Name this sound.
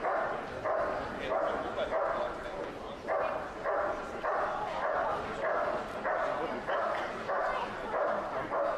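dog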